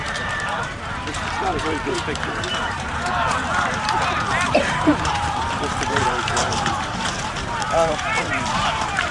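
Many voices shouting and yelling at once over scattered sharp clacks of rattan weapons striking shields and armour in a mass melee, with a couple of louder cracks about halfway through.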